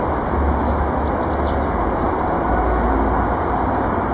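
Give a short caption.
Small birds chirping, many short high chirps scattered throughout, over a steady outdoor background noise with a low rumble.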